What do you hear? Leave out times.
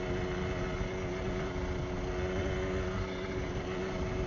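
Yamaha DT 125 X's two-stroke single-cylinder engine running at a steady, held pitch as the motorcycle is ridden.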